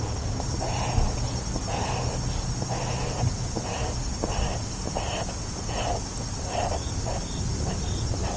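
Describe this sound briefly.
Felt-tip marker colouring on paper.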